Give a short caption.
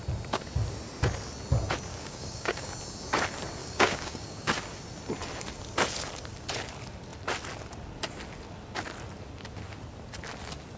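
Footsteps walking at a steady pace on a sandy dirt trail strewn with dry leaves.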